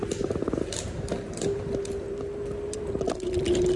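A wheeled vehicle rolling along a rough path: a steady whine with irregular rattling and clicking over it, busiest at the start and again near the end.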